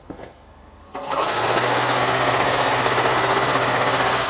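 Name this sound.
sewing machine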